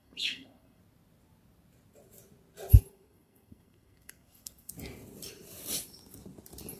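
A budgerigar gives a short, high chirp that falls in pitch, then there is a sharp knock, the loudest sound, about three seconds in. Scratchy rustling and fluttering follow as a budgie moves about the cage.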